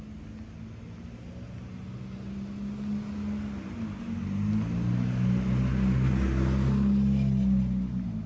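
A motor vehicle's engine running on the street, growing louder as it approaches, loudest about six and a half seconds in as it passes close, then fading.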